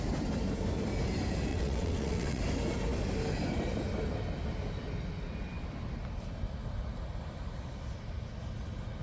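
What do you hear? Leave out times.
CSX freight train of covered hopper cars rolling past, its wheels clattering steadily over the rails.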